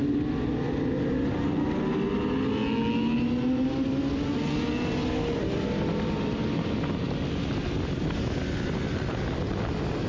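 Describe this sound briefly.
A group of superbike engines.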